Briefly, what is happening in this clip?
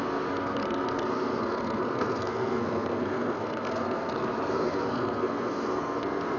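Car driving at highway speed, heard from inside the cabin.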